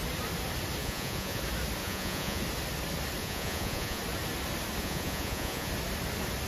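Large waterfall plunging into its pool: a steady, loud rush of falling water.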